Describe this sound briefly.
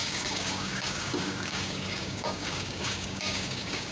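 Wooden spatula stirring chicken pieces in a stainless steel wok, with several sharp scrapes and knocks against the metal over a faint steady sizzle of the meat frying in oil.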